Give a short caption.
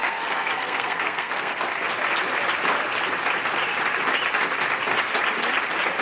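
Large audience applauding, with steady, dense clapping.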